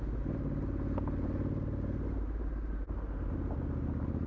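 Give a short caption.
Honda CRF1100L Africa Twin's parallel-twin engine running on a gravel mountain track, its note rising and falling in steps with throttle and gear changes.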